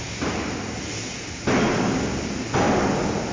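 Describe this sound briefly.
A 5-ton fully hydraulic closed-die forging hammer striking.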